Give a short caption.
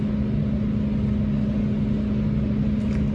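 A steady low machine hum with one constant tone, unchanging throughout.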